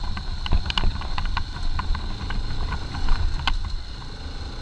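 Motorcycle riding over a rough gravel road: a steady low rumble of engine and wind with frequent short knocks and rattles as the bike jolts over loose stones, and a thin steady high whine.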